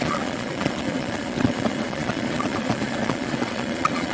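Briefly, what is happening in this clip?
Small canister gas camping stove burning steadily under a pot of simmering soup, a constant rushing hiss, with scattered light taps and clinks.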